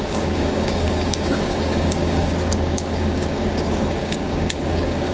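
Scattered light ticks of a precision screwdriver turning the tiny screws in a Realme C15 smartphone's midframe, about a dozen irregular clicks over a steady low hum.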